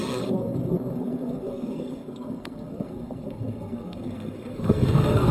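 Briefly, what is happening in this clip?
Scuba diver breathing through a regulator underwater.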